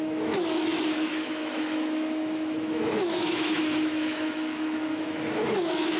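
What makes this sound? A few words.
race car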